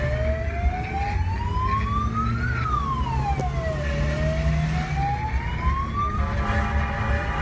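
Fire truck siren wailing, heard from inside the cab over the engine rumble: one slow rise lasting about three seconds, a quicker fall, then a second rise that cuts off near the end.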